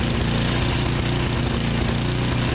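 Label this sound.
snowblower engine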